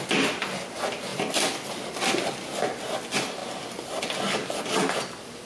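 Grafting knife cutting and scraping down the side of a black plastic tree pot, a string of short scrapes and clicks.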